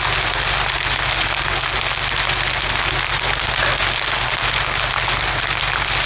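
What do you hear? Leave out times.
Large building fire burning hard: a continuous crackling hiss of flames with many sharp, irregular pops and snaps.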